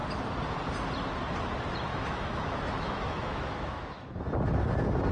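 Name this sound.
traffic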